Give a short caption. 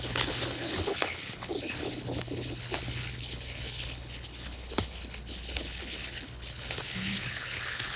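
Wild garlic (ramsons) stems snapping and leaves rustling as they are picked by hand.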